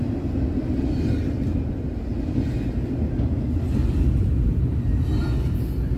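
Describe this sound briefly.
A BNSF intermodal freight train's double-stack well cars rolling past close by: a loud, steady rumble of steel wheels on the rails with scattered clicks and clanks.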